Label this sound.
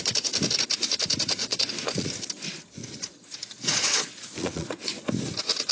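clutch cable adjuster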